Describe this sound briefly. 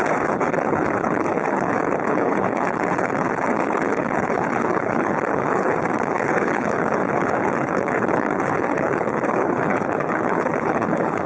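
Suzuki GSF650 Bandit's inline-four engine cruising at a steady speed, blended with a constant rush of wind and road noise with no change in pace.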